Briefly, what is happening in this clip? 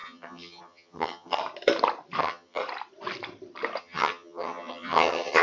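A person chugging a glass of iced drink in one go.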